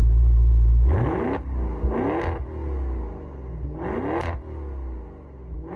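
Twin-turbo Ferrari-derived V8 of a 2024 Maserati Levante V8 Ultima, heard close to its quad exhaust tips: a loud, deep, steady idle rumble, then four quick throttle blips, each rising sharply in pitch and dropping back, the last one starting near the end.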